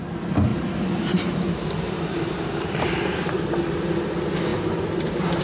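A car's driver door standing open as the driver climbs into the seat: a sudden jump in noise at the start, a thump under half a second in and a few small knocks, over a steady low hum.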